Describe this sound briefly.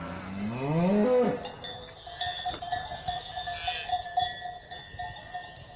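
Lidia (Spanish fighting-breed) cows and calves mooing.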